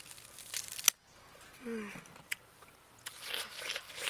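A boy biting into and chewing crisp watermelon: wet crunching bites, thickest in the last second and a half. A sharp click about a second in, and a short hummed 'mm' around two seconds.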